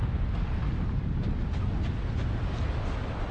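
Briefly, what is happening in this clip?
Strong wind buffeting the microphone over waves breaking and washing along the shore.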